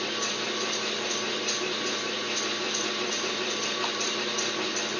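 Electric mixer whipping heavy cream into chantilly, its motor running with a steady hum. Soft taps of a knife slicing kiwi against a plastic cutting board sound over it.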